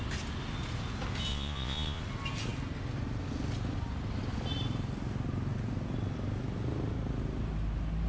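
Steady city street traffic: vehicle engines running as a low rumble, with a few light clicks, and one engine growing louder near the end.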